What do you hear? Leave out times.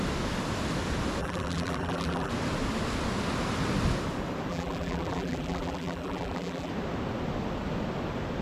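Sea surf surging and breaking on the rocks below a cliff: a loud, steady rush of white water with no separate crashes standing out.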